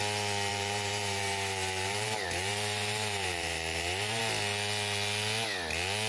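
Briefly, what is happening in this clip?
Stihl 070 chainsaw's large two-stroke engine running at high speed while ripping lengthwise along a pine log.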